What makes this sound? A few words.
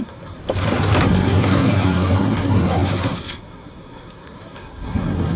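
barn door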